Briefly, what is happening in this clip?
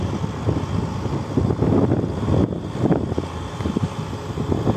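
Vehicle driving along a snow-covered road: engine running and tyres rolling over snow, heard as an uneven low rumble.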